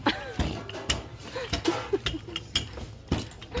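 Wooden rolling pin clicking and knocking against a stainless steel worktop in quick, irregular strokes as dumpling wrappers are rolled out by hand. Voices murmur in the background.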